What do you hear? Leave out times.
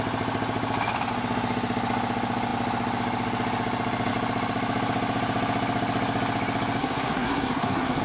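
Single-cylinder diesel engine running steadily and driving a rice milling machine by belt.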